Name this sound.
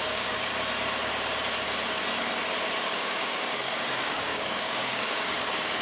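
tractor engine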